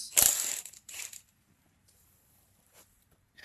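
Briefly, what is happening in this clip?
Milwaukee Fuel cordless impact wrench with a 10 mm 12-point Sunex impact socket, hammering off connecting-rod nuts in six short bursts.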